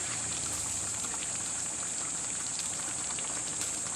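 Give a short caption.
Ginataang tulingan, bullet tuna and long green chilies in coconut milk, bubbling steadily in a metal pot, with many small pops and a steady high hiss.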